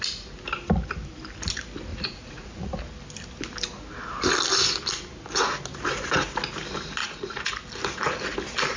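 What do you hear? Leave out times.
Close-up eating sounds of a person eating spicy-sauced snails: many short, wet mouth smacks, sucking and chewing as the snail meat is drawn from the shells.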